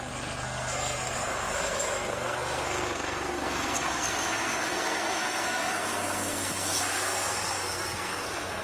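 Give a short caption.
HAL Light Combat Helicopter flying a display, its turbine whine and rotor noise steady and loud.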